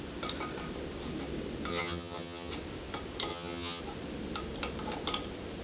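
Adjustable wrench clinking on the bushing bolts of a large multi-groove V-belt pulley as the bushing is snugged up onto the PTO shaft, not yet fully tightened. It gives light, irregularly spaced metallic clicks with a brief ring, about a dozen of them.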